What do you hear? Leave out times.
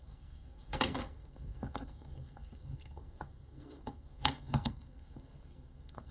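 Gloved hands handling a silicone charging cable with metal plugs.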